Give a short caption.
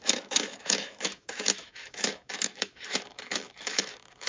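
Canadian nickels clinking and clattering against one another as a row from an opened coin roll is pushed and spread across a tabletop by hand: quick irregular runs of small metallic clicks.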